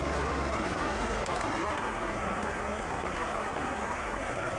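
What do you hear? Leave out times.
Shallow mountain stream running over rocks, a steady rush of water.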